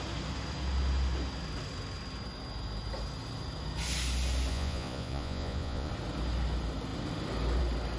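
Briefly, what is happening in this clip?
Diesel engine of a MAN tractor unit labouring under the heavy load of a crawler crane on a lowboy trailer, swelling in repeated low surges as the truck struggles up a steep hairpin.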